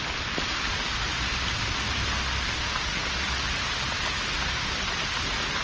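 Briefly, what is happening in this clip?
Pouring rain falling steadily: a dense, even hiss of drops. A faint low rumble comes and goes underneath.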